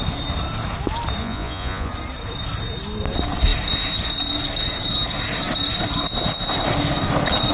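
Hooves of a yoked pair of bulls beating on a dirt track as they drag a stone block, growing louder as they come closer, with a few short shouts from the men running alongside.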